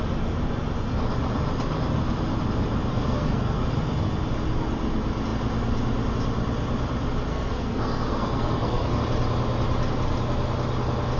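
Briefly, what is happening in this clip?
Mercedes-Benz Citaro C2 city bus under way.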